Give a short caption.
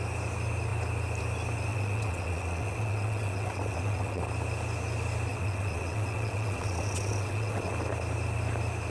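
Insects trilling and chirping.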